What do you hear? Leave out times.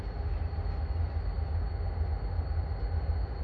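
EMD GP39-2 diesel locomotives approaching slowly at the head of a freight train.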